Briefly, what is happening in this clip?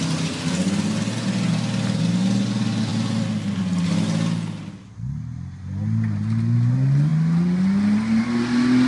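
Off-road 4x4 truck engines running hard in deep mud, the revs rising and falling several times.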